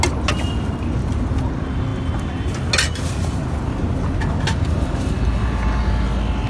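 Busy street-food stall ambience: a steady low traffic hum, with a few sharp clinks and knocks of steel utensils near the start and one louder knock about two and a half seconds in.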